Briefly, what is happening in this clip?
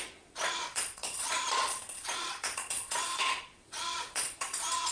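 Hobby servo sweeping full left and full right over and over, driven by a servo tester in wiper mode, turning a tube-feeder drum.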